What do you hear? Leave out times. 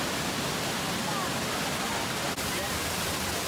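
Looking Glass Falls, a tall waterfall, pouring into its pool: a steady rushing water noise.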